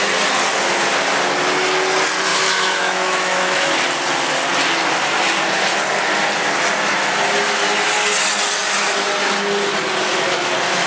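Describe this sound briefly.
A pack of mini pickup race trucks running hard around a dirt oval. Several engines overlap, their pitch rising and falling as the trucks accelerate and back off through the turns.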